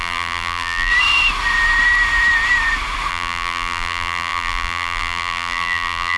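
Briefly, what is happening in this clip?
Airflow rushing past a tandem paraglider in flight, heard as steady wind noise with low rumble.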